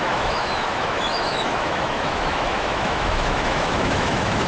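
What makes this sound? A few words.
wind and water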